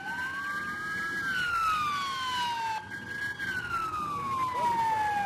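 Motorcade escort sirens from police motorcycles wailing. Two tones rise and fall slowly, each sweep lasting a couple of seconds, and they overlap out of step.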